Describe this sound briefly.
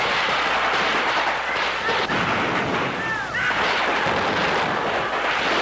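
Battle sound on an old film soundtrack: dense, unbroken gunfire mixed with explosions, with no let-up.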